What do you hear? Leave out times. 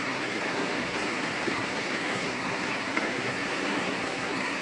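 Steady rushing of a rocky jungle stream.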